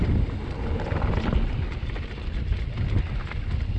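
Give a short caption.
Mountain bike riding over a rough, rocky trail: tyres crunching and the bike rattling with many sharp clicks, louder in bursts, over a low rumble of wind on the microphone.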